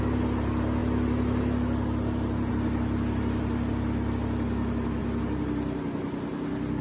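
Toyota 5VZ-FE 3.4-litre V6, freshly swapped in, running steadily just after its first start; its note shifts slightly about five and a half seconds in. The owner says it sounds great.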